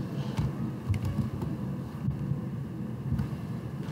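A few faint, scattered computer keyboard keystrokes, about five taps spread over the few seconds.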